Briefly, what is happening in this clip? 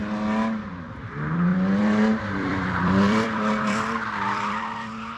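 BMW E36 320i's straight-six engine revving up and down again and again as the car drifts, with long stretches of tyre squeal.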